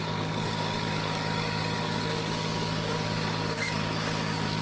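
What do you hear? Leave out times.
Old Massey Ferguson tractor engine running steadily while pulling a plough.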